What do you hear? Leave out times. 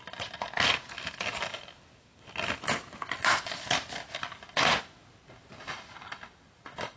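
Plastic DVD cases being handled: irregular sharp clicks and taps as they are picked up, knocked together and set down.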